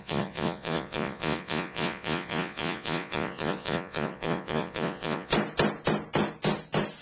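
Meat pounder striking chicken breast through plastic wrap on a wooden cutting board, an even run of blows about four a second that stops just before the end, flattening the meat thin.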